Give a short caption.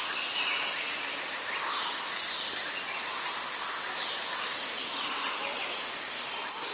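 Rainforest insect chorus.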